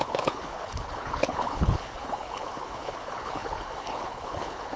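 Shallow water lapping and trickling with a light breeze, a few small clicks in the first second and a half, and a brief low thump about two seconds in.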